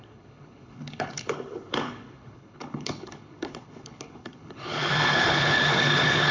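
Plastic clicks and knocks as a Kenwood Quad-Blade chopper's jar, blade and motor unit are fitted together. Then its 500 W motor runs with a steady whine for about two and a half seconds, pureeing cooked tomatoes, and stops at the end.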